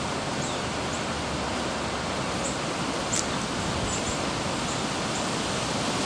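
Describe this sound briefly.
Steady outdoor background hiss with a few faint, short high chirps.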